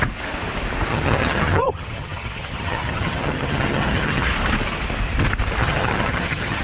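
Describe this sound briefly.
Mountain bike descending a wet dirt trail at speed.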